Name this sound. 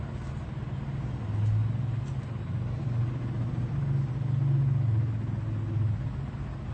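engine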